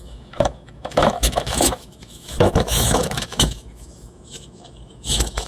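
Pipe cleaners being wrapped and twisted around the neck of an inflated latex balloon: scratchy rustling and small clicks in three short bouts.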